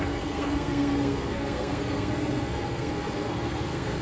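Steady mechanical hum and noise, with a faint low steady tone in the first half.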